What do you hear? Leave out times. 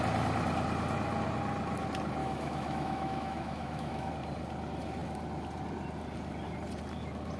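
Sonalika DI 745 III tractor's three-cylinder diesel engine running steadily while it pulls a heavily loaded trolley.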